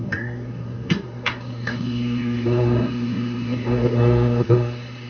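Electrical hum and buzz of a neon sign flickering on, with several sharp clicks as it sparks to life. A higher buzz joins the steady hum about halfway.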